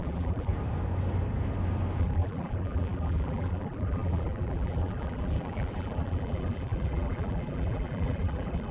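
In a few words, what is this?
boat engine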